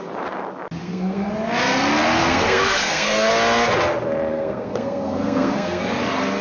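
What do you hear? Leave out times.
Performance car engines revving and accelerating hard, with loud exhaust.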